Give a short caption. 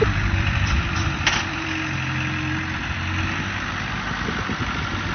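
Forklift engine running as the loaded forklift drives up.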